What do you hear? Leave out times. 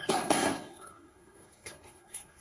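Fenugreek seeds dry-roasting in a metal kadai, stirred with a spoon.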